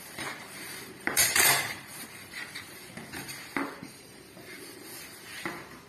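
A metal kitchen knife clattering against a wooden pastry board: a quick cluster of sharp strikes about one and a half seconds in, then a few lighter taps and scrapes as the blade cuts and drags orecchiette pieces from the dough rope.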